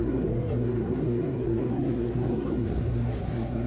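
Steady electric hum of a standing commuter EMU, heard from inside the car: a constant mid-pitched tone over a low drone, with no speeding up or slowing down.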